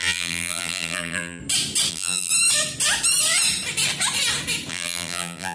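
Quaker parrots chattering: a quick run of high, warbling chirps and squawks that bend up and down in pitch, several calls a second.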